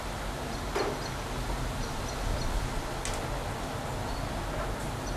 Recording by my Neumann TLM102 inside room, near opened window